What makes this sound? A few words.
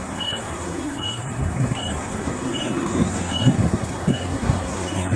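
reversing alarm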